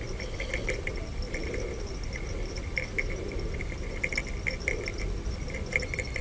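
Frogs calling in a chorus, with clusters of short rattling croaks every second or so, over a steady low rumble.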